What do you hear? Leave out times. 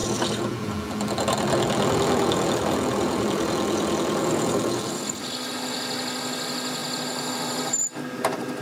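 Metal lathe running.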